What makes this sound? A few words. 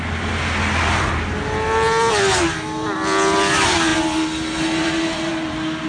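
motorcycle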